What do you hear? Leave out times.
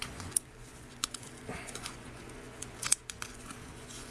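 An adhesive label and plastic wrap being peeled by hand off a UPS battery pack: irregular crackling, tearing and crinkling with small clicks throughout.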